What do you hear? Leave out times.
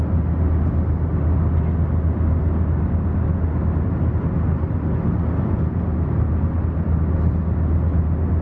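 Steady cabin noise of an Airbus A319 airliner in flight: a constant roar with a strong low hum.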